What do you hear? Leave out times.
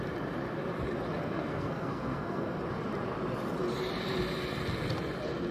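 Steady hubbub of a crowded exhibition hall, mixed voices, as a radio-controlled live-steam garden-scale locomotive runs slowly past.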